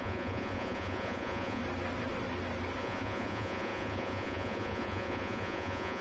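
Metal lathe running with its chuck spinning a steel workpiece: a steady, even machine hum with several held tones.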